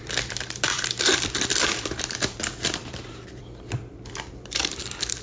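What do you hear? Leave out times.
Wrappers of Panini Mosaic baseball hobby card packs being crinkled and torn open, coming in bursts with a few short pauses.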